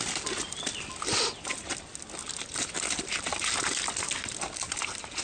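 Irregular rustling and crackling of dry leaves and a cast net as fish are shaken out of the net and gathered up from leaf-strewn mud.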